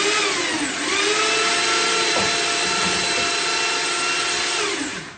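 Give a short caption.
Electric drill spinning a drum-type spring-cable drain cleaner that is feeding its cable into a blocked kitchen sink drain. The motor whines steadily and sags in pitch now and then. It stops and restarts several times.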